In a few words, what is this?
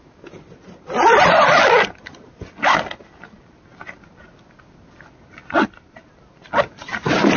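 tent zipper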